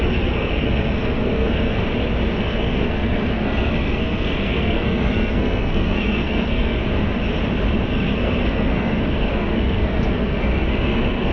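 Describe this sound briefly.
Tokaido Shinkansen bullet train running, heard from inside the passenger cabin: a loud, steady, unbroken rumble.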